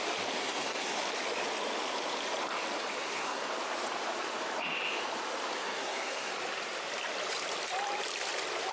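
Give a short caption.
Water running steadily in a stream.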